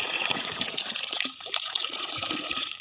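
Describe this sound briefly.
A stream of water pouring from a PVC pipe into a plastic jerry can, a steady splashing rush with brief dips.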